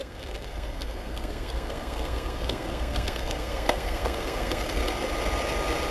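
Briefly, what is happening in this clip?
Motor and gears of a G-scale LGB model locomotive running with a thin steady whine, and light clicks from the wheels on the track. The sound grows louder as the small train approaches.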